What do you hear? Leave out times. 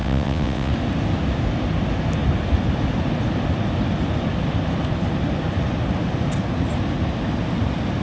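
Ocean surf: a steady, even rush of waves breaking along the beach.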